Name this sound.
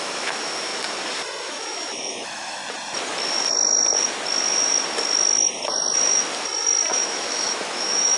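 wind, insect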